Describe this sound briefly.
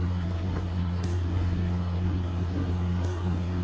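Steady low droning hum.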